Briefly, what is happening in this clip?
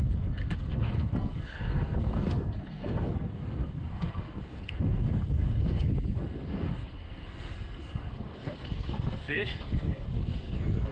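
Wind rushing over the microphone as a small open boat travels across the water, a loud, uneven low rumble, with a few short knocks from the hull.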